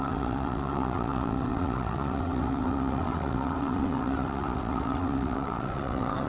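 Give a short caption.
Docked car ferry's engines running: a loud, steady mechanical drone with a low hum and a humming tone that fades in and out.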